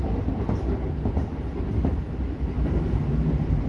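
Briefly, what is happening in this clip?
Running noise of a JR E231-series electric train heard from inside the driver's cab: a steady rumble of wheels on rail.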